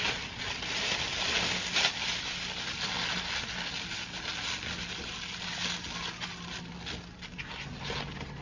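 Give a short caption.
Thin plastic bags and paper wrapping crinkling and rustling in uneven bursts as food is unwrapped and handled.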